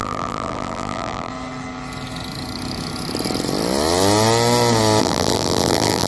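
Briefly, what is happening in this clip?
Engines of several giant-scale radio-controlled model airplanes droning overhead.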